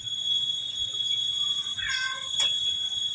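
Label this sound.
cat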